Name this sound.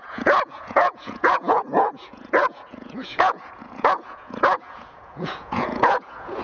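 dog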